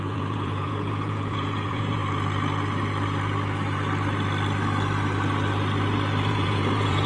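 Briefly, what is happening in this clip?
Farm tractor's diesel engine running steadily while pulling a rotavator through a flooded paddy field.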